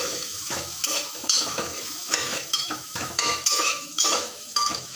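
A spoon stirring and scraping onions in a cooking pan, a quick run of scrapes and knocks over a light sizzle. The onions are being softened on a low flame rather than fried.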